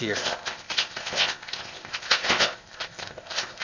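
Latex modelling balloons squeaking and rubbing against each other and the hands as they are twisted and joined, in a quick, irregular run of squeaks, loudest a little past halfway.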